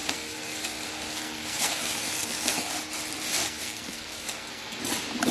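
Plastic packaging crinkling and rustling in irregular bursts as a part is unwrapped by hand, over a steady low hum.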